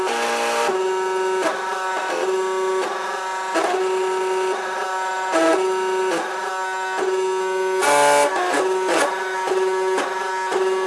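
Wood-framed desktop 3D printer running a print, its stepper motors whining in steady tones that jump to a new pitch every half second or so as the build platform and print head change moves. A short, louder, higher-pitched stretch comes about seven and a half seconds in.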